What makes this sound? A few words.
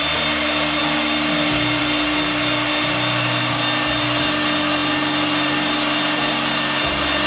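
CNC router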